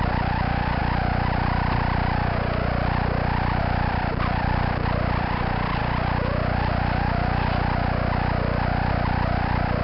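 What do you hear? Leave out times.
Loud, steady electrical buzz with a warbling whine that rises over and over, picked up by a model plane's onboard camera. It runs on unchanged when the plane tumbles, so it is the camera's electrical interference rather than the motor.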